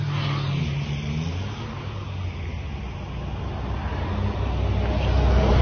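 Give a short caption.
A road vehicle passing close by.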